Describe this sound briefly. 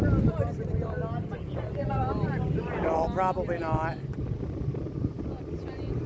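Engines of 1000cc side-by-side UTVs racing on a dirt track, revving up and falling off as they pass.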